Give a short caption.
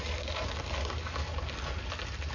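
Plastic film crinkling and rustling as it is peeled off the surface of a tank of liquid latex, over a low steady hum.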